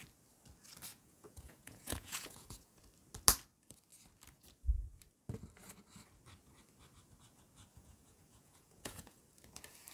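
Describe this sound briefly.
Close-up paper handling: ruler-print paper strips being handled, peeled and pressed down onto a notebook page, with soft rustling and tearing and scattered light taps and clicks.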